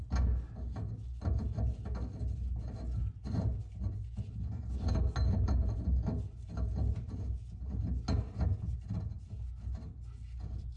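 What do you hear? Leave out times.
A metal pipe nipple being turned by hand into a threaded fitting in the wall: irregular gritty scraping and rubbing of the threads and glove, with a few louder knocks.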